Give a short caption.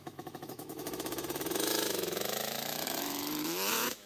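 Yamaha Banshee 350's twin-cylinder two-stroke engine revving up and down over and over as the quad is ridden hard around a dirt track, run with its air box off.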